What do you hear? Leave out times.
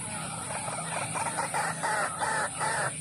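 White-breasted waterhens (ruak-ruak) calling.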